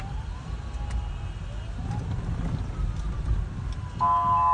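Road traffic rumbling, with a siren wailing in rising and falling sweeps. A short, loud vehicle horn honk comes near the end.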